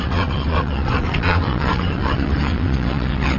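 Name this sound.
dog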